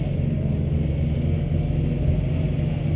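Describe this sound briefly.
Rear-wheel-drive Suzuki's engine idling steadily.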